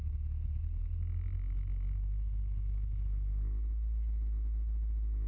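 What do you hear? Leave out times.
Suzuki Burgman 650 scooter's parallel-twin engine running while riding at street speed, under a steady deep rumble of wind on the scooter-mounted camera's microphone.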